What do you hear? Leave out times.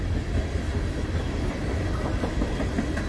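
Freight train of steel hopper cars rolling past close by: a steady low rumble of wheels on rail with clickety-clack over the joints.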